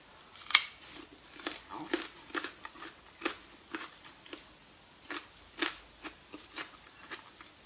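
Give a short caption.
Crunchy chewing and biting of raw cucumber and carrot sticks close to the microphone, a steady run of crisp crunches.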